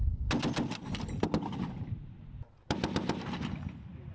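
M2 .50 caliber heavy machine gun firing two short bursts of rapid shots. The first starts about half a second in and lasts about a second; the second, shorter one comes about three seconds in.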